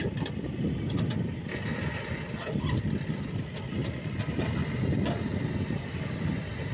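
Diesel engines of a John Deere 5050D and a Mahindra 475 tractor running hard as they try to haul a loaded trolley stuck in wet river sand.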